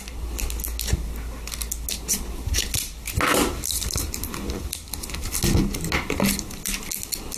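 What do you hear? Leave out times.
Scissors snipping through a crinkly plastic wrapper in a series of irregular short cuts.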